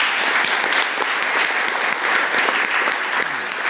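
Audience applauding steadily, many hands clapping, in response to the end of the talk.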